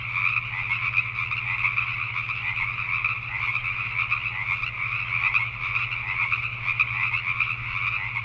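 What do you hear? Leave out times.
A dense night chorus of Pacific tree frogs (Pacific chorus frogs), many males calling at once so that their short, rapid calls overlap into a continuous, pulsing din. A steady low hum runs underneath.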